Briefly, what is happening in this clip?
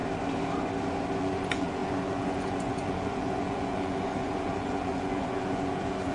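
A steady mechanical hum made of several even tones over a low hiss, with a few faint clicks as a cooked shrimp is peeled by hand.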